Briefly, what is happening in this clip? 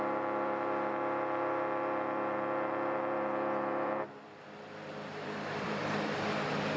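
Ship's horns of the cruise ships AIDAcosma and AIDAsol.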